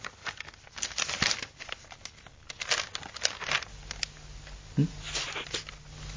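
Magazine pages being turned and handled, the glossy paper rustling and crinkling in quick, irregular crackles. A brief low falling tone sounds near the end.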